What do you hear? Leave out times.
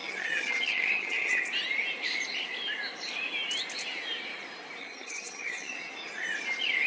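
A dense chorus of many songbirds chirping over a faint steady hiss.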